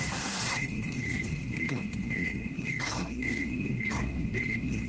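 Crickets chirping steadily, about three chirps a second, over a low rumble, with a few brief whooshing noises about half a second, three seconds and four seconds in.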